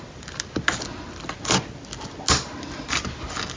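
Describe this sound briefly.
Hands squeezing and kneading a soft, detergent-activated green slime, making irregular wet clicks and pops.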